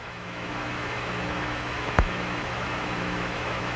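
Steady rushing noise with a faint low hum, building over the first second and then holding. A single sharp click comes about two seconds in.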